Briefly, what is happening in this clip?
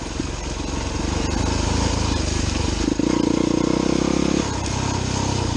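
Dirt bike engine heard from on board while ridden along a trail, its pitch repeatedly rising and falling with throttle and gear changes, steady in some stretches and choppy in others.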